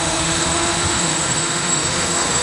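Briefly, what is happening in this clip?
S500 quadcopter's electric motors and propellers whirring steadily in flight, a hum of several tones that drift slowly up and down in pitch as the motors change speed.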